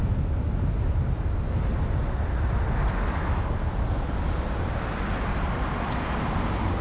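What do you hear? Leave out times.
Steady rushing wind buffeting the microphone over the rumble of a car's tyres on the road, swelling and easing a few times.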